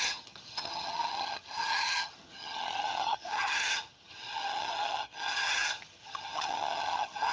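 Nutria (coypu) giving a series of short noisy calls, roughly one a second.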